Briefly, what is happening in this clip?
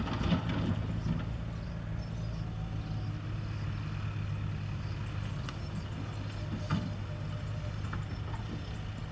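Diesel engines of dump trucks and a small Komatsu D21A bulldozer running steadily at a distance, a low continuous drone.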